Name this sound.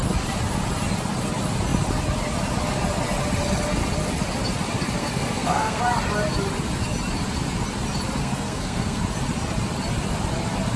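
background rumble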